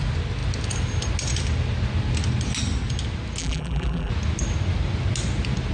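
Scattered light metallic clinks and clicks of hand tools and small steel parts being handled, over a low steady hum.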